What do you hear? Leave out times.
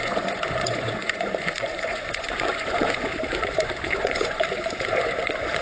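Underwater sound picked up by a GoPro in its waterproof housing while snorkeling over a coral reef: a steady wash of water, with small clicks and crackles scattered through it.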